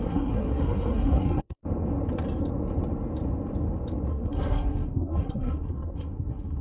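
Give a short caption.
Steady low road and engine rumble heard from inside the cabin of a moving Honda Element, with scattered light clicks and rattles.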